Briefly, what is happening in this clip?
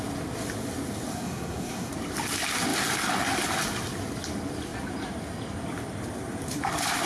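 Young macaques splashing through a shallow muddy puddle, in four short bursts over a steady low background hiss.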